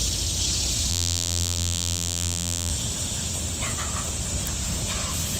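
A steady, high-pitched chorus of insects, with a faint low rumble beneath it.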